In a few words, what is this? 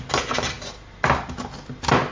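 spatula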